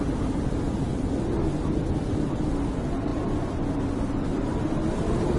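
Blizzard wind blowing steadily with a deep rumble, and a low moaning howl that slowly wavers in pitch.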